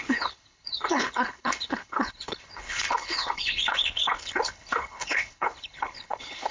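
Mother hen clucking in a long run of short calls, several a second, with her chicks close by as rice grains are scattered for her: the hen's food call, which brings the chicks to the grain.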